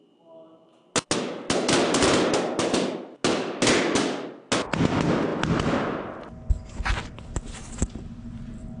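A line of rubber balloons popping one after another, burst by a 2,000-watt laser beam: a rapid string of sharp, echoing bangs starting about one and a half seconds in and lasting about five seconds. After the pops stop, a steady hum remains.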